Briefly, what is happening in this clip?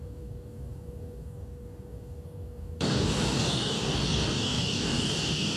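F-15 Eagle jet engines (Pratt & Whitney F100 turbofans) running on the flight line: a high whine over a low rumble.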